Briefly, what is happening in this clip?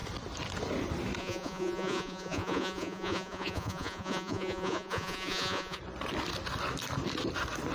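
Crushed ice being bitten and chewed close to the microphone: a dense, continuous run of crunching and crackling.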